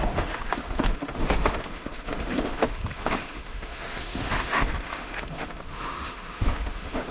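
Haibike SDURO FullNine e-mountain bike riding down a rocky, leaf-covered dirt trail: tyres rolling over dirt and stones, with many sharp clicks and knocks from the bike rattling over rocks and roots, over a low rumble. A short hiss comes about four seconds in.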